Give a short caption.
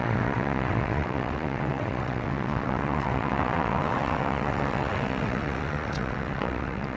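Street traffic: cars passing.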